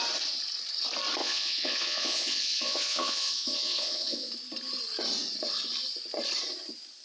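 Potatoes and tomatoes with spices sizzling in hot ghee in a pan, while a spatula stirs them, scraping and knocking against the pan in short irregular strokes. The sizzle and stirring die down near the end.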